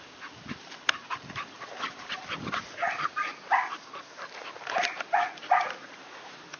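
A dog close to the microphone making a run of short, quick sounds, about eight of them over three seconds starting a few seconds in, with scattered light clicks and rustles around them.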